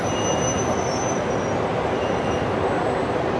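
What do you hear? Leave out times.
Steady noise of heavy road traffic jammed with buses, with a few short, faint high squeals now and then.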